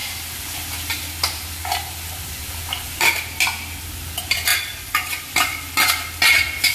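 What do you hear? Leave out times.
Onion-tomato masala paste sizzling steadily in hot oil in a steel kadhai while it fries down.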